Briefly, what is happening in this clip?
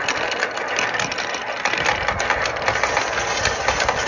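Small plastic balls rolling down wooden marble-run slopes, a steady run of rapid clicks and clatters as they knock along the wood and drop onto plastic and into a box of balls.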